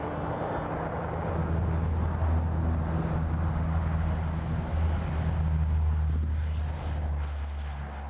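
Ski-equipped LC-130 Hercules transport plane taking off, its four turboprop engines giving a loud, steady low drone that fades out near the end.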